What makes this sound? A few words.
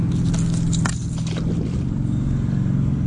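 boat engine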